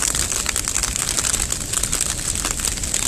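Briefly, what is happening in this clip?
Steady rain falling, a dense and even hiss of countless small drop ticks.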